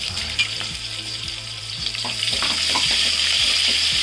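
Sliced onion sizzling in hot oil with mustard seeds, curry leaves and dried red chilli in a stainless steel pot: the first frying stage of a tadka (tempering). It is stirred, with short scrapes and clicks against the pot over a steady sizzle and a steady low hum.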